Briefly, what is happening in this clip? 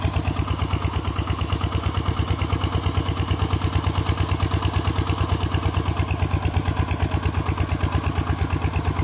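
Tractor engine running steadily with a fast, even beat.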